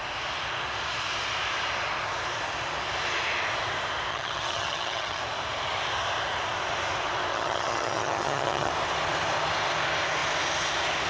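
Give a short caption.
Jet airliner engines heard close by as steady, loud noise with a deep rumble.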